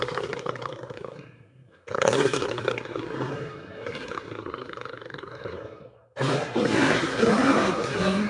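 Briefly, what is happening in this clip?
Lion roaring: four long roars one after another, each starting suddenly and tailing off, the last two louder than the first two.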